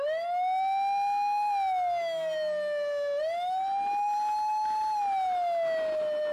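Fire truck's siren, loud and close, winding up steeply at the start and then wailing slowly up and down, about one rise and fall every three and a half seconds.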